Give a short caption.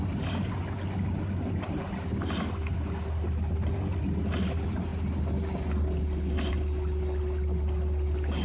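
Outboard motor of a boat pacing the rowers, running steadily with a constant hum and water rushing past.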